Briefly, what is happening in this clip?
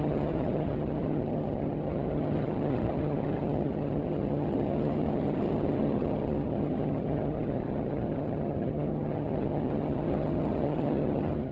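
Airflow buffeting a helmet or action camera's microphone during a paraglider flight.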